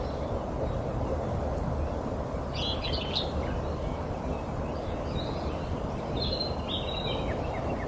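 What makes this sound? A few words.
bird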